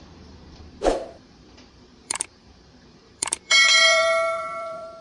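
A thump about half a second in and a few light clicks, then a single bright metallic ring, like a small bell struck once, dying away over about a second and a half.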